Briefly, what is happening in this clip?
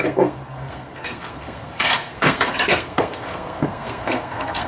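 Metal tooling and clamps on a drill press clinking and knocking in irregular sharp strikes as the setup under the table is worked by hand.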